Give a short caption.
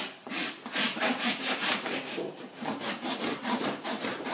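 Farrier's rasp filing a horse's hoof.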